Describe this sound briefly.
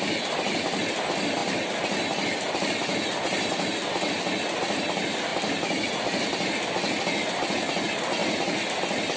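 WAP7 electric locomotive sounding its horn in two long blasts as it approaches at high speed.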